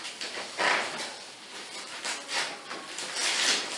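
Packing tape and brown paper wrapping being picked at and torn off a parcel: a run of short rips and rustles, with a longer tear near the end.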